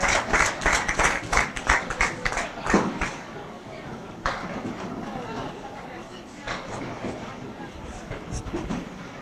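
Spectators clapping for a good ball for about three seconds, then fading into a bowling alley's background chatter with a few scattered knocks.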